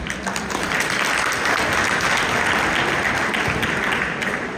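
Audience applauding: dense clapping that starts just after the closing word and thins out near the end.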